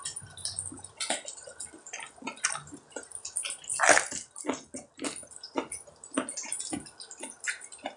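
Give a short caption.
Beef rib meat sizzling on a hot iron griddle.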